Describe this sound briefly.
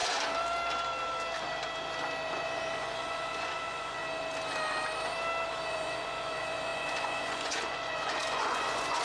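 Wooden pallets cracking and splintering as a truck crane's hydraulic scrap grapple crushes them.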